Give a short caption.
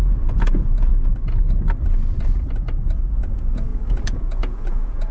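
Car driving along a road: a steady low rumble of road and engine noise with scattered ticks and knocks.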